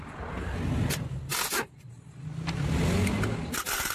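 Impact wrench running and hammering in short bursts as it loosens the clutch-side nuts of a motorcycle engine, with a loud burst about one and a half seconds in and another near the end.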